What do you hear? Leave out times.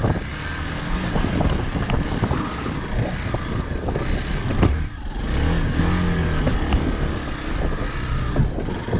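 Hero Xpulse 200 motorcycle's single-cylinder engine running under throttle as the bike is ridden over big rocks on an off-road trail, with many short knocks and clatter from the wheels and suspension.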